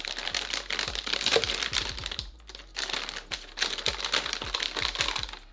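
Metallized anti-static shielding bag crinkling as hands work a graphics card out of it, a dense run of crackling with a short pause about two seconds in.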